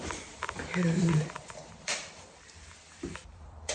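A few small clicks and knocks, the sharpest about two seconds in, with a short murmured voice about a second in.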